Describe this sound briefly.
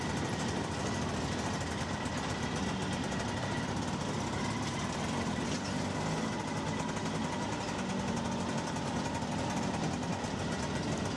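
Auto rickshaw's small engine running steadily, heard from inside its open cabin, with a faint steady whine over the rumble.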